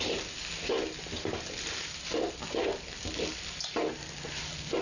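Sausage fried rice sizzling in a large metal wok while a wooden spatula scrapes and turns it, in uneven strokes about twice a second.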